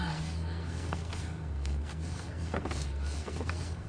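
Vehicle engine droning steadily from inside the cabin while climbing a rough mountain dirt road, with a few short knocks and rattles from the bumps.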